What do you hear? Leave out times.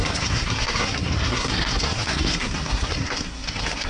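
Mountain bike riding fast down a rocky dirt trail, heard from a helmet-mounted camera: wind rumble on the microphone, with tyres crunching over rock and loose dirt and the bike rattling and clattering over the bumps.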